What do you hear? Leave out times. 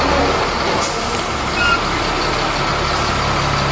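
Freightliner FL80 truck's diesel engine idling steadily.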